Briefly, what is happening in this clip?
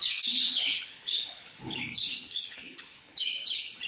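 A flock of budgerigars chattering and chirping without a break, with a few louder chirps scattered through. Several short, low rustling thumps come at intervals.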